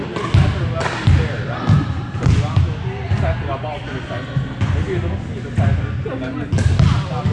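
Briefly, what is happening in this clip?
Volleyballs being hit and bouncing on a hardwood gym floor.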